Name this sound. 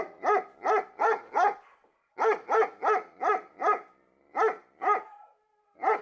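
cat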